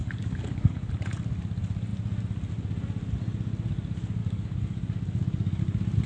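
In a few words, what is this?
engine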